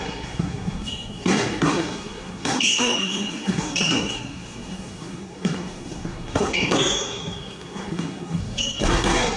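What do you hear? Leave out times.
Squash rally.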